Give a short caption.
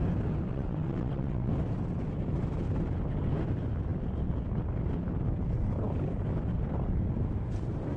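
Steady wind rushing over a camera microphone held out from a moving Honda ADV160 scooter, with the scooter's engine and road noise running underneath.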